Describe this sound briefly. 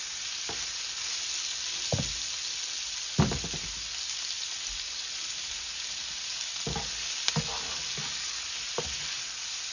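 Prawns, onion and green chillies sizzling in oil in a nonstick frying pan, with the spatula knocking and scraping against the pan now and then as they are stirred. The sizzle runs steadily while the knocks mostly come in the first two-thirds.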